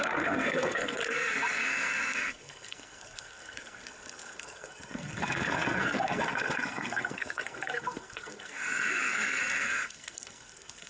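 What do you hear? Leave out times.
Scuba diver breathing through a regulator underwater.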